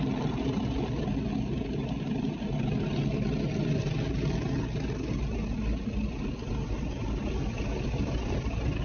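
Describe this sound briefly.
Automatic car wash heard from inside the car: a loud, steady rumbling swish of the machine scrubbing the soaped car.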